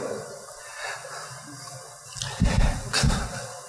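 A near-silent pause. About two and a half seconds in come a few short, low thumps with sharp clicks on the handheld microphone, three or four in just under a second: handling noise or breath pops.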